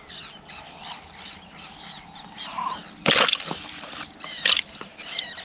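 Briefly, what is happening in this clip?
Birds chirping and calling in the background, many short quick notes.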